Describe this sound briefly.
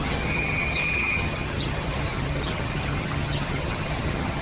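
Outdoor background: a steady low rumble with small birds chirping.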